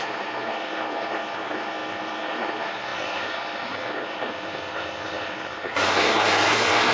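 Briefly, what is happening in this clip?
Diesel engines of heavy construction machinery, a crawler drill rig and an articulated dump truck, running steadily with a low hum under a noisy rumble.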